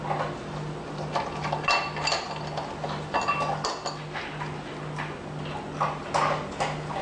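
A spatula scraping and tapping as it spreads melted chocolate over hardening caramel on a wax-paper-lined baking sheet: soft irregular scrapes and knocks, with two brief ringing clinks about two and three and a half seconds in.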